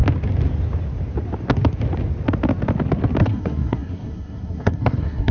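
Aerial fireworks bursting in rapid, irregular succession: many sharp cracks over a low rumble of booms, starting suddenly.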